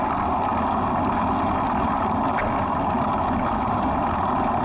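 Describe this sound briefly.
Steady drone of a motor vehicle driving slowly, with road and wind noise.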